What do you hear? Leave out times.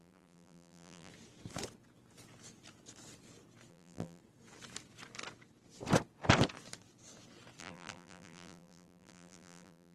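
Crinkling and rustling of paper and plastic being handled, on and off.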